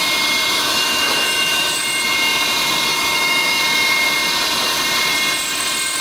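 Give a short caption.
CNC milling machine spindle running a small end mill that cuts a bearing tang slot into a Lotus 907 aluminium main bearing girdle. It makes a steady high-pitched whine of several tones over the hiss of cutting.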